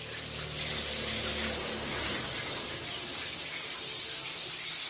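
Food sizzling in hot oil or on a hot grill: a steady, even hiss, with a low hum under it that stops about two seconds in.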